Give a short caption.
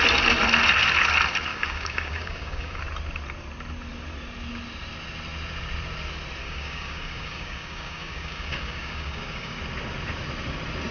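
CAT 320E excavator's diesel engine running under load.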